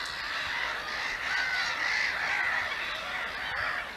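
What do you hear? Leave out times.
Black-headed gull colony calling: a dense, unbroken chorus of many overlapping calls.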